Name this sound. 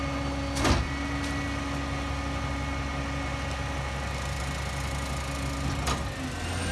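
garbage truck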